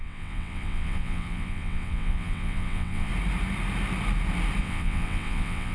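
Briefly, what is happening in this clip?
Onboard-camera audio from a small electric RC delta pusher wing in flight.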